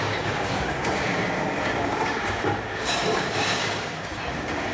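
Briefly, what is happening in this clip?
Metal can production line machinery running: a steady, dense mechanical clatter of conveyors and pressing machines handling steel can bodies, with a few sharp metallic clanks.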